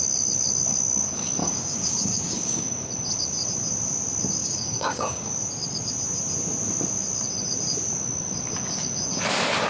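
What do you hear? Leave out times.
Insects chirping in dense vegetation.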